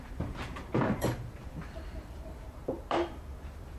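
Metal spoon clinking against ceramic plates while food is served from a platter: a few sharp clinks, two close together about a second in and two more about three seconds in.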